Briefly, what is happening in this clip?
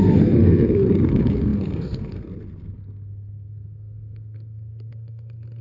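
A twin-engine RC plane rolling on pavement with its engines running, heard as loud rough wheel and wind noise under a steady whine.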